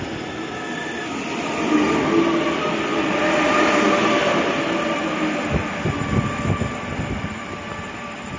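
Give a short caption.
A train passing on the track.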